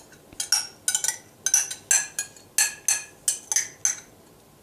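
Ketchup being knocked and scraped out of a small glass container into a stainless steel saucepan: about a dozen sharp, ringing clinks of glass and metal over about three and a half seconds.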